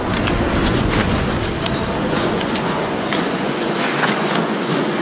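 Cardboard box lids being handled and stacked on a steel table, giving scattered light clicks and taps over a steady rushing background noise.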